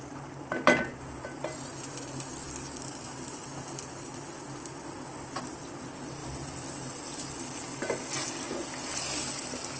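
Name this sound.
frying food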